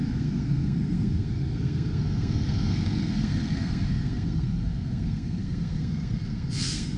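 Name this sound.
traffic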